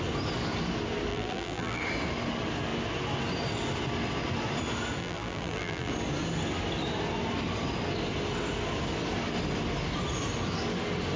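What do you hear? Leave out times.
Steady rumble and rattle of a rail vehicle running on its track, with brief high squeals now and then.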